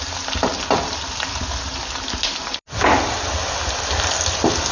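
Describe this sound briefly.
Chopped onions frying in a black non-stick wok.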